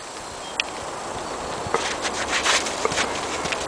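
Footsteps crunching in coarse, granular snow, starting about halfway through as a quick, irregular run of light crunches.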